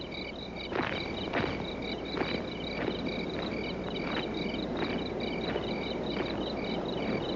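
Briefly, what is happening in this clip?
A few footsteps and knocks.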